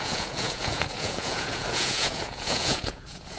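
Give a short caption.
Nylon inflatable sleeping pad being rolled up tightly by hand to press the air out: steady fabric rustling and crinkling.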